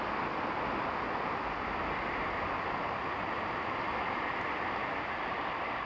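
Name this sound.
road traffic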